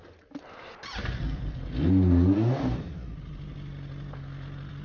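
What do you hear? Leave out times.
Suzuki Bandit 1200S's inline-four engine idling.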